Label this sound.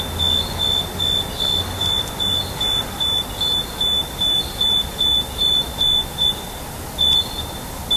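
beep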